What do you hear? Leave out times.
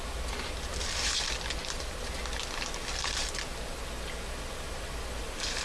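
Crunchy Takis rolled tortilla chips being chewed close to the microphone, in three short bursts of crunching, over a steady low hum.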